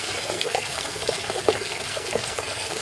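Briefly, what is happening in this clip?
Small cascade of water trickling down over stacked rocks and splashing into a shallow pool, a steady splashing without pauses.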